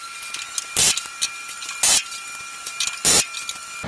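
Pneumatic rivet gun firing three short bursts about a second apart, driving solid rivets into the aluminium bottom wing skin of a Van's RV-10.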